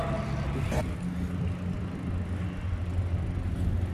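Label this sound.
wind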